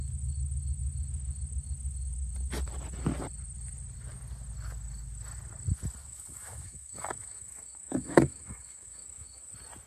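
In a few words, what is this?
cricket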